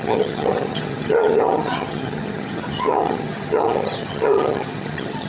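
Kennel dog barking in short single barks, about six of them roughly a second apart, the later ones the loudest.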